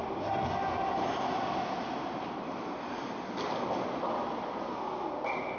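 Ice hockey skates scraping and carving on the rink ice as players skate in on the goal, with sharp clicks of sticks and puck. A steady high tone starts with a click near the end.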